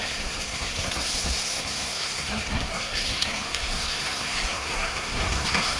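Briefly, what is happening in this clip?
Wind buffeting the camera microphone over the rolling rumble and rattle of a mountain bike riding a dirt trail, with scattered clicks and knocks.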